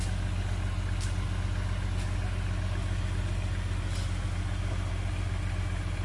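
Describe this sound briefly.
Heavy diesel engine of earthmoving equipment running with a steady low drone.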